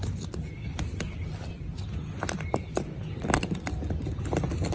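A few light knocks and scrapes as a piece of petrified wood is set down on a concrete sidewalk and handled, the loudest about two and a half to three and a half seconds in, over a low steady rumble of wind on the microphone.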